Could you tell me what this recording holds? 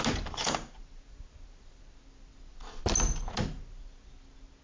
Sound effects > Objects / House appliances
Door Handle Recorded that sound by myself with Recorder - H1 Essential